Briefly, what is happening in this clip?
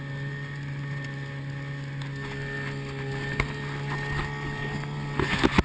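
Outboard motor of a small inflatable boat running steadily at speed, a constant low drone.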